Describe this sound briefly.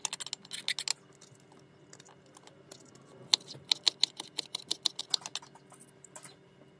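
Chef's knife chopping onion and small sweet peppers on a wooden cutting board.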